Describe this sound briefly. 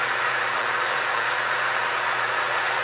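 Metal lathe running with the threaded workpiece spinning in the chuck: a steady mechanical hum with a gear whine.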